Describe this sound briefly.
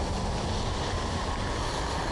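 Wind on the camera microphone: a steady low rumble and hiss.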